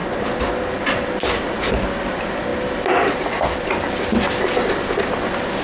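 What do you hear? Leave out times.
Plastic pry tools working around the edge of a heated Mitsubishi 3000GT tail light lens, giving sharp plastic clicks and snaps.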